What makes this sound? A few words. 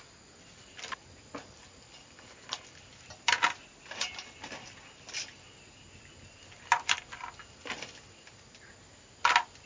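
knocking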